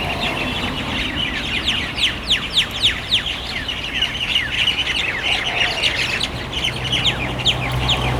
太湖, Jinhu Township - Birds singing
Birds singing, Traffic Sound
Zoom H2n MS +XY
福建省, Mainland - Taiwan Border